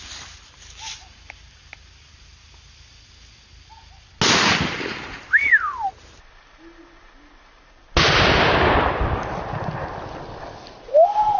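Piromax Crash firecracker bangs, each with 1.2 g of explosive: two sharp bangs about four seconds apart, each dying away over a second or more, the second with a longer tail. A short rising-then-falling whistle follows each bang.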